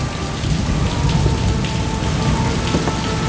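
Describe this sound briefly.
Steady rain with a low rumble of thunder, a storm in the film's soundtrack, under faint held notes of score.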